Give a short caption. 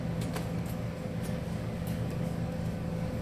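Steady low machine hum in the room.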